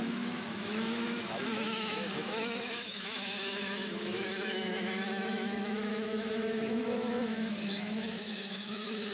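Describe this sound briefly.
Several classic 50cc two-stroke racing motorcycles running at high revs together. Their engine notes overlap at different pitches and rise and fall slightly as the bikes race around the track.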